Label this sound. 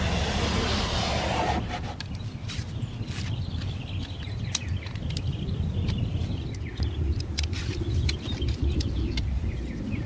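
cloth wiping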